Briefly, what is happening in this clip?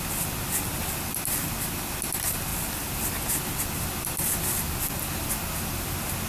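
Irregular clicks of a computer keyboard and mouse, scattered through the stretch, over a steady low hum and hiss.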